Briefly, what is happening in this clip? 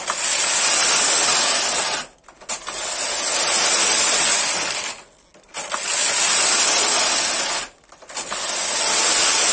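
Domestic punch-card knitting machine carriage pushed back and forth across the metal needle bed, knitting row after row.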